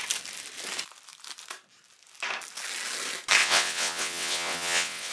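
Plastic bubble wrap crinkling and rustling in bursts as it is handled and pulled off a boxed album. The crinkling pauses briefly about two seconds in and is loudest in the second half.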